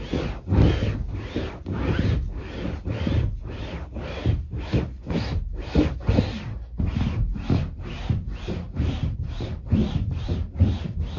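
Waffle-weave cloth on a sofa-wiping pad rubbed hard over suede-like sofa upholstery in quick back-and-forth strokes, a steady swishing about two to three strokes a second.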